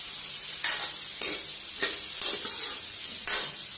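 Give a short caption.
Green chillies and karonda berries frying in oil in an aluminium kadhai, with a steady sizzle. A steel ladle scrapes and knocks against the pan as they are stirred.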